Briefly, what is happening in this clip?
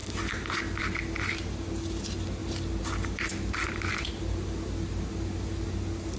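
Fingers handling small plastic makeup and sequin containers and clay pieces: short clusters of clicks, crackles and crinkles, about six bursts.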